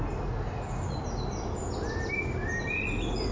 Soundscapes > Nature
field recordind Whitegate chuchyard cheshire england 20-may-2025
Recorded in church yard of a Cheshire village 20-May-2025 at 2pm. Birdsong, trees, some wind, and also traffic from the nearby narrow road that cuts through the village.
ambience, birds, daytime, England, exterior, field-recording, nature, Village